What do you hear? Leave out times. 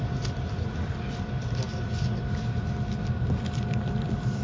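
PESA 620M diesel railcar under way.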